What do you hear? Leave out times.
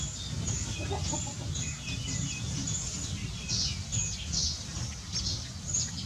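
Birds chirping repeatedly in short high calls, over a steady low rumble.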